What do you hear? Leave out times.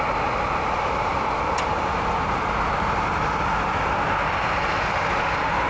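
Boeing 737-700's CFM56 turbofan engines running at taxi power, a steady rushing jet noise.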